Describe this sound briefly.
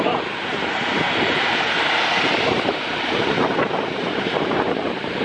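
Motor of a small pontoon boat running close by.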